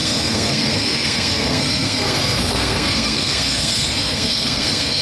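A long freight train of covered hopper wagons rolling steadily past, a continuous rumble of wheels on rail with a high, steady wheel squeal over it.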